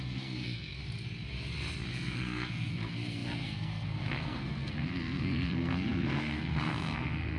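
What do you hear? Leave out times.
Motocross motorcycles running on a dirt track, engines revving up and falling back over and over with throttle and gear changes.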